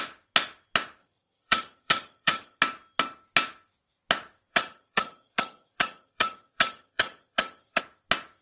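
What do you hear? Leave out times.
Hand hammer striking a red-hot steel bar on a Fontanini anvil, drawing out a tapered point.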